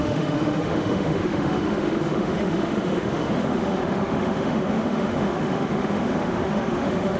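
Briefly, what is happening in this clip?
HAL Dhruv twin-turboshaft helicopter hovering low overhead.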